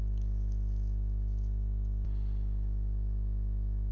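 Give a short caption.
Steady electrical mains hum, a low buzz that does not change, with a few faint clicks along the way.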